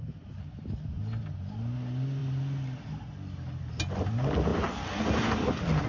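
Jeep Grand Cherokee WJ engine revving under load on a steep rocky climb, its pitch rising and falling. A sharp knock comes about three and a half seconds in, then the tyres spin and throw dirt and gravel while the engine revs up and down.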